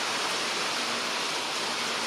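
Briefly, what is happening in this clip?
Boeing 787-9's GEnx-1B turbofan engines at takeoff thrust, a loud, steady rushing noise through the takeoff roll and climb-out, mixed with tyre spray on a wet runway.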